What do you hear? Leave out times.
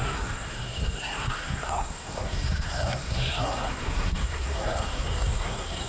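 A chorus of wetland birds calling: many short chirps, squawks, down-slurred whistles and buzzy trills overlapping.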